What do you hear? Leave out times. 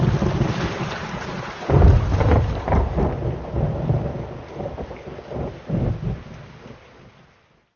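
Thunder rumbling over steady rain.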